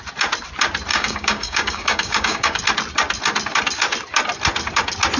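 Cold four-cylinder engine of a 1930s Fordson tractor being turned over with the hand crank: a quick run of sharp mechanical clicks, about three to four a second and speeding up, without the engine catching.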